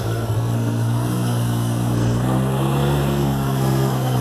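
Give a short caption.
Side-by-side UTV engine running as it is driven, a steady drone whose pitch dips and rises again a few times as the throttle eases and opens, heard from inside the cab.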